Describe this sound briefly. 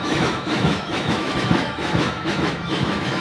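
Parade drum corps playing a steady, rhythmic beat on snare and bass drums.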